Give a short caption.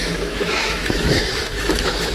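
Bicycle being pedalled slowly up a steep grade in a low gear.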